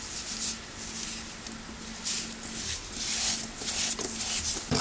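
Soft rustling of yarn and hands working a Tunisian crochet hook through the stitches, over a faint steady hum. Near the end comes one sudden loud knock, the loudest sound.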